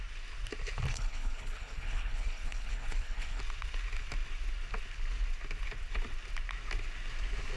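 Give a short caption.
Whitewater rushing and splashing around a kayak racing down rapids, with paddle strokes and a low rumble throughout.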